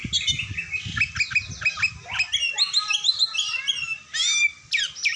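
Oriental magpie-robin singing a fast, varied run of quick whistled and sweeping notes, with a brief pause near the end.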